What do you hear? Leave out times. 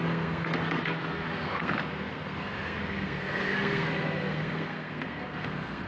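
Background motor-vehicle noise: an engine running steadily.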